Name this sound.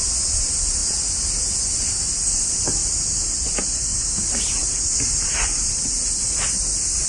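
insects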